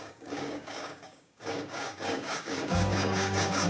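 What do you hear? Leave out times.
Pull saw cutting a kerf down into the top of a wooden hatchet handle clamped in a vise, ripping with the grain.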